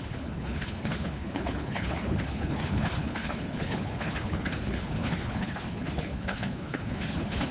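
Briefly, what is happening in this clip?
Freight train wagons, boxcars and open gondolas, rolling past with the wheels clattering steadily over the rails.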